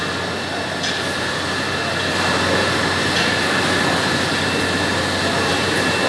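Steady machinery din of a poultry processing line, with the overhead shackle conveyor and plant equipment running: a constant low hum under a steady high whine, with a couple of faint clanks.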